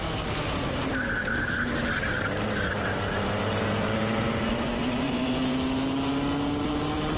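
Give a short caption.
Onboard sound of a Club100 racing kart's two-stroke engine at race pace. The engine note climbs slowly along the straights and drops sharply into the corners, two big drops with a smaller dip later on.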